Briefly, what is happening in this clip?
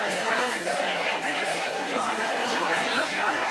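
Crowd chatter: many people talking at once in overlapping conversations.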